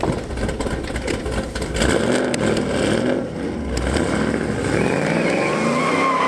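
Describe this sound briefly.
Cammed Camaro's LS V8 revving hard, its pitch climbing and dropping again and again, while the rear tires squeal and skid through burnout donuts.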